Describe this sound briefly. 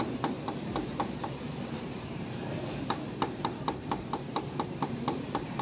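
A cleaver chopping grilled mushrooms on a wooden cutting board.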